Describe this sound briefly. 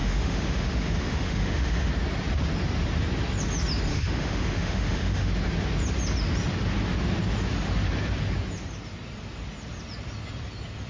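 Small birds singing, with short high chirps and a couple of rapid trills, over a steady rushing noise of a shallow stream and a low rumble.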